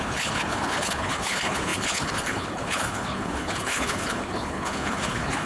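A 3x3 puzzle cube being twisted by hand: faint, irregular plastic clicks as its layers turn and snap into line, during a move sequence that brings an edge piece into the second layer.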